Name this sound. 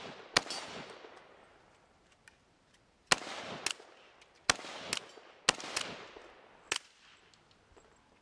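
gunshot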